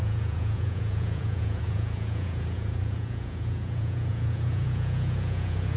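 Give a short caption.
Vehicle engine running steadily while driving slowly along an off-road trail, a low, even drone with no change in pace.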